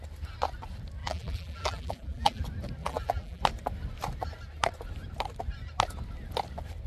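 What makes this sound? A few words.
birds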